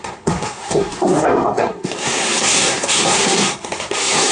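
A flat-screen monitor in a plastic protective bag being handled in its polystyrene foam packing: a knock about half a second in, then a short squeak. A long rustle of the plastic sheet rubbing over the foam follows.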